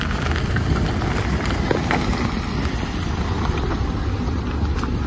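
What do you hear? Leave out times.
A Toyota Corolla 1.8E drives slowly past on an unpaved road.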